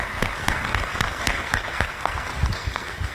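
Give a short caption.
Large seated audience applauding in a hall.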